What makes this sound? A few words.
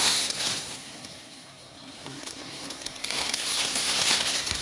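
leaf rustling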